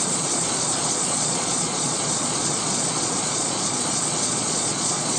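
Hydro-Gear wheel motor cylinder block being wet-sanded in small circles on oiled 400-grit sandpaper over a flat cast iron table, lapping wear off its face: a steady gritty rubbing that cuts off suddenly near the end.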